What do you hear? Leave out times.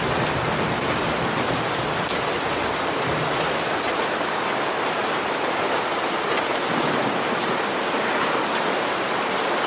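Gentle rain falling steadily, without thunder: an even hiss with scattered sharp drop ticks.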